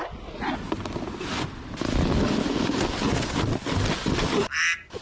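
Snowboards scraping and crunching over hard-packed snow, a rough crackling noise with scattered clicks that grows louder about two seconds in and drops away briefly near the end.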